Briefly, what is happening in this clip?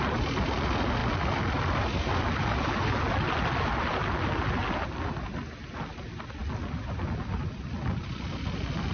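Motorcycle riding along at speed, wind buffeting the microphone in loud, uneven gusts over the engine's running.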